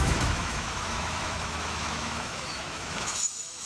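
KAMAZ dump truck's diesel engine running as the truck creeps forward at low speed, with a short sharp hiss of its air brakes about three and a half seconds in.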